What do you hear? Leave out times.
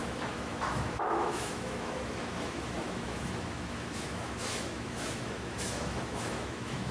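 Movement on a dojo's padded mats, with cloth rustling and bare feet shuffling over a steady room hum.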